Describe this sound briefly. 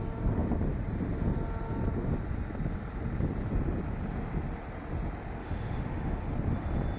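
Strong wind rushing and buffeting over the microphone, a loud steady rumble with no clear pitch.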